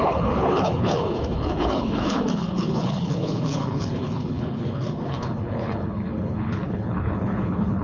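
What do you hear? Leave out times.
F-22 Raptor's twin Pratt & Whitney F119 turbofan engines, loud jet noise as the fighter flies past.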